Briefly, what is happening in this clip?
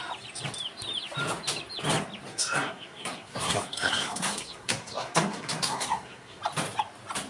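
Young parrot-beak aseel chicks peeping and clucking, a steady stream of short high calls, with scattered sharp clicks.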